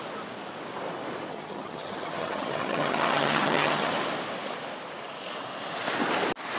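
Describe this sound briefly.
Ocean surf breaking on the beach.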